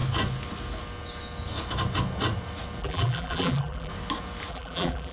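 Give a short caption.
A hand-held flat chisel pared across the carved wood of a rocking horse's ear, in short scraping cuts at an irregular pace. It is cutting the damaged area flat so that a new piece can be glued on.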